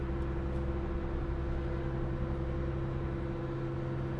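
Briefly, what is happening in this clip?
Open car ferry's engines running under way.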